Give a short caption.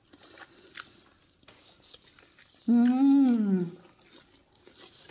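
Wet chewing and lip-smacking while eating lamb neck chop off the bone with the fingers, in small soft clicks.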